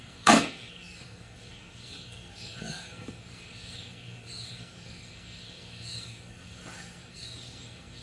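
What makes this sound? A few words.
hot tub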